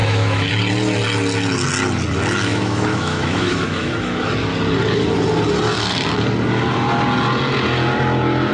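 Racing powerboat engines running hard, their pitch dipping and rising as a boat swings around a turn buoy. From about six and a half seconds in, more than one engine is heard at once at different pitches.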